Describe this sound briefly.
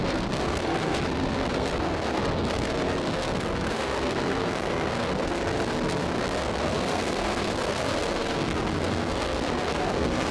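Steady rush of wind noise on the microphone of a camera mounted on a motorcycle riding at road speed, mixed with road and motorcycle noise; no engine note stands out, and the level hardly changes throughout.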